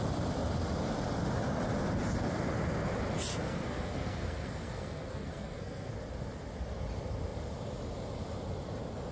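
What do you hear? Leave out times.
Ocean surf breaking and washing on a beach, swelling and fading in slow surges, with wind buffeting the microphone.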